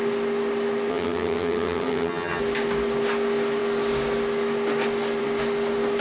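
Steady two-tone electrical hum, with a few faint knocks and footsteps scattered through it as someone moves across the room.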